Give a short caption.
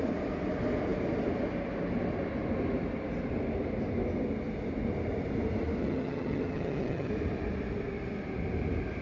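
A Seoul Subway Line 2 electric train rolls into the platform with a steady rumble and rattle of wheels on rail.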